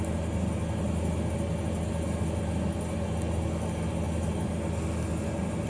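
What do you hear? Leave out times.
Steady low machine hum with several even tones layered in it, unchanging.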